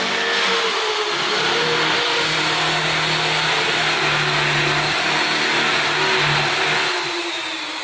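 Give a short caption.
A motor-driven machine runs steadily, its whining pitch sagging and recovering several times.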